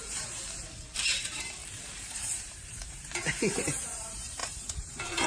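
Squid pieces sizzling on a hot gas-barbecue hotplate, with a steady hiss. Metal tongs clack and scrape against the plate now and then as the pieces are flipped.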